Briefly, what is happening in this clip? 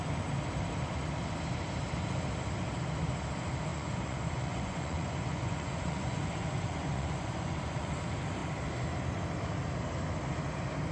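John Deere 9870 STS combine's six-cylinder diesel engine running steadily.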